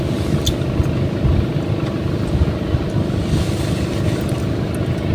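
Steady low drone of a distant engine.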